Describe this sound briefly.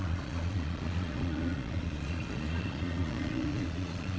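Double-stack intermodal freight cars rolling steadily past, their steel wheels running on the rails in a continuous low rumble.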